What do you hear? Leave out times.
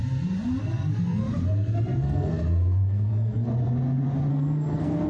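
Škoda 14Tr trolleybus heard from inside the passenger cabin.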